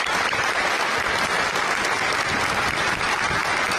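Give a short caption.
Football stadium crowd in the stands: a steady wash of crowd noise with clapping.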